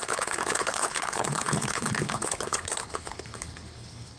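Audience clapping, the applause thinning out and dying away about three seconds in.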